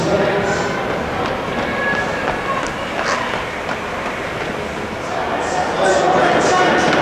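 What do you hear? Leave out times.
Indistinct chatter of several voices, with no clear words, in a large indoor space.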